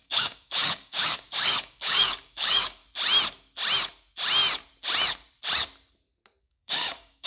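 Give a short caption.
Power drill driving a coated deck screw into dense composite decking without a pilot hole.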